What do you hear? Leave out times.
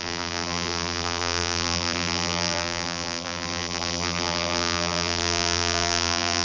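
Bajaj Pulsar 220 DTS-i's single-cylinder four-stroke engine pulling under load on a chassis dynamometer.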